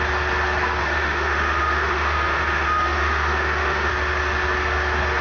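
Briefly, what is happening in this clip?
Steady electrical hum and hiss with faint, constant tones: the background noise of the recording setup, with no speech.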